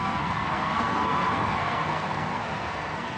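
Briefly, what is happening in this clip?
The marching band's loud hit dies away in a large stadium: a faint held tone and an even hiss of echo and crowd noise, fading steadily.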